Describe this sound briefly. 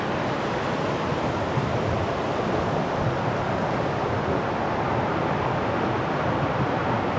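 Mountain creek rushing over rocks and small rapids, a steady water noise that slowly grows louder.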